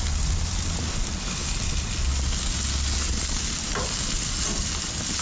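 Duck heads sizzling on a gas barbecue grate over a steady low rumble, with metal tongs clicking against the grate a couple of times near the end.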